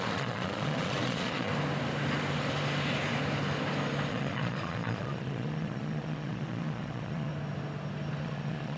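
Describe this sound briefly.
The diesel engine of a 620 hp Case IH Steiger Quadtrac running steadily under heavy load as it pulls a 9-shank ripper through hard, dry ground, with scattered clicks and clatter.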